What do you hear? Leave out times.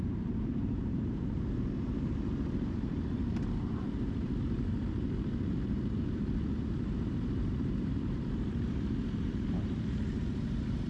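Yamaha FZ-09's 847 cc inline three-cylinder engine running while riding, with heavy wind rush on the microphone.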